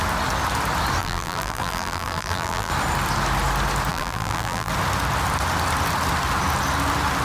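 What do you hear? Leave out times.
Steady rain falling on a backyard lawn, an even hiss over a low rumble.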